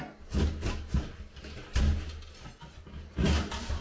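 Sheet-metal bathroom exhaust fan housing being worked out of a drywall ceiling opening: a series of knocks and scrapes, metal against drywall, the loudest about two seconds in.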